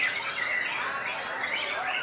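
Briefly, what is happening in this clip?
Many caged songbirds singing over one another in a dense, unbroken tangle of whistles, trills and chatter, among them white-rumped shamas.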